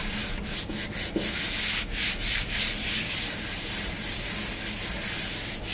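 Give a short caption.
Paper being rubbed in repeated strokes, smoothing glued collage pieces flat onto a board. A few light handling ticks come first.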